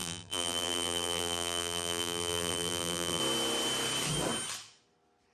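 Cordless drill running steadily, boring a starter hole through a C4 Corvette's removable roof panel. It cuts out briefly just under half a second in, runs on, then winds down and stops about four and a half seconds in.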